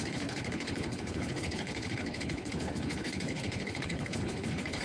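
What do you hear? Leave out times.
Small motorboat's engine running steadily, heard from on board the boat.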